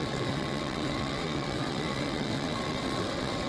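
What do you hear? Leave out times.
Steady drone of a running chiller plant: a Trane screw-type chiller with its circulating water pumps, a dense hum with a few thin, steady whining tones over it.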